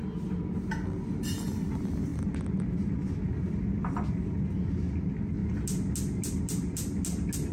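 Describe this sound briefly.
Kitchen clatter of crockery and utensils over a steady low rumble.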